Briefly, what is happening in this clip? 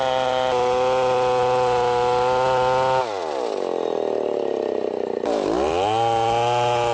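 Stihl 070 two-stroke chainsaw running at full throttle under load, ripping lengthwise through an ulin (ironwood) log to make planks.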